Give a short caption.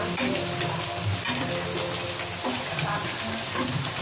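Oil sizzling steadily as chicken in a galangal spice batter deep-fries in a stainless steel wok. A metal ladle knocks sharply against the wok several times at irregular intervals as the chicken is stirred.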